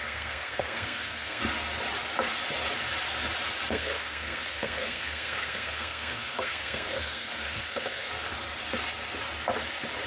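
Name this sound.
frying food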